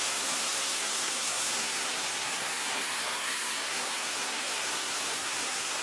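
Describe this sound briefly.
Flowing water rushing steadily, its tone shifting slightly a few times.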